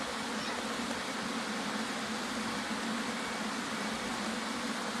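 Electric blower fans running steadily to keep inflatable tube-figure sculptures inflated: an unchanging low hum under a broad rushing hiss of air.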